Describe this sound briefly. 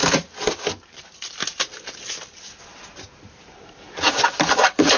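Strong adhesive tape being peeled off Styrodur foam in several long tearing pulls.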